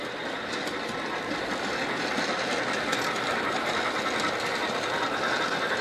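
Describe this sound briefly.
Bachmann G-scale model locomotives running on brass track, their geared electric motors giving a steady whir with the wheels rolling on the rails.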